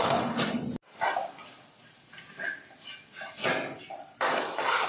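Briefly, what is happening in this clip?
Metal spatula scraping and clanking against an aluminium wok in quick, irregular stirring strokes.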